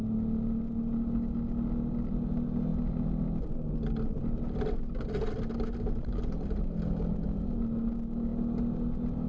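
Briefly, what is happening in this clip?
Volvo 244 rally car's engine heard from inside the cabin, working hard at speed on a gravel stage, its pitch stepping up and down again and again as the driver shifts gears and comes on and off the throttle. A few short bursts of louder noise from the rough gravel road come through the body.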